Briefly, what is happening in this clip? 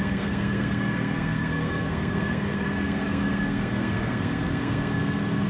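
Cabin noise inside an Airbus A380-800: a steady loud drone of its jet engines and the air rushing past.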